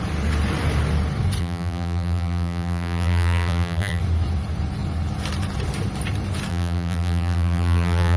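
A steady low rumble, with a single sharp click about four seconds in.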